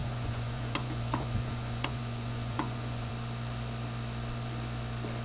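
Steady low electrical hum with four light clicks, like desk clicks at a computer, spread over the first three seconds.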